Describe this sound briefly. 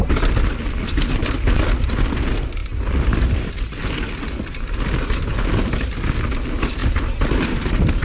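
Mountain bike riding fast down a dirt trail: tyres rolling over dirt and rocks and the bike rattling with many sharp knocks over bumps, under a steady rumble of wind on the camera microphone.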